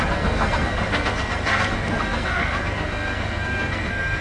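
Isle of Man Railway No. 12 Hutchinson, a narrow-gauge Beyer Peacock 2-4-0 tank engine, running past with its carriages under a steady low rumble. Wheel clicks over the rail joints thin out after about two seconds. A small bird chirps a couple of times.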